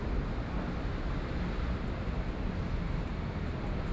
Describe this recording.
Convert other routes at the station, Sony PCM D50 + Soundman OKM II